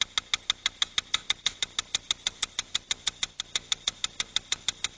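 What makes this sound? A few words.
crossing signal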